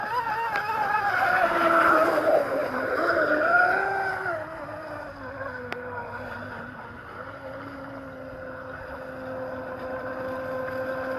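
Traxxas M41 Widebody RC catamaran's brushless electric motor whining as the boat runs across the water. The pitch wavers up and down with the throttle over the first few seconds, then settles into a steady, lower whine.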